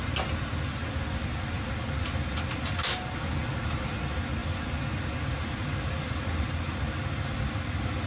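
Steady low rumble of a gas stove burner heating a cast-iron pot of rice and liquid as it comes to the boil, with one sharp metallic clink about two and a half seconds in.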